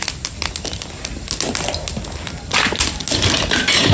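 Scattered sharp crackles from a charcoal fire roasting whole breadfruit, with plastic-bag crinkling growing denser in the last second or so as a hand reaches in with the bag to turn the fruit.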